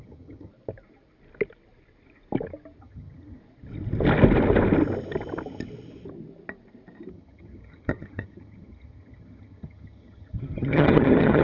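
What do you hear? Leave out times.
Scuba diver's exhaled breath bubbling out of the regulator, heard underwater.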